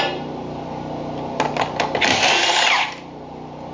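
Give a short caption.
Cordless impact wrench zipping the lug nuts off a car wheel.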